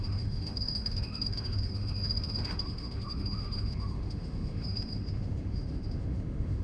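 Insects trilling in a steady, high-pitched chorus, over a low rumble.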